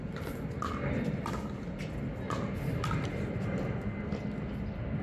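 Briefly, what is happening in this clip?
Pickleball rally.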